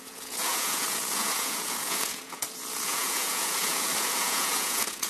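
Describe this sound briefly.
High-voltage arc from a five-stage mains-frequency voltage multiplier, fed by a 14.4 kV pole transformer at half output through a 7 megohm ballast resistor.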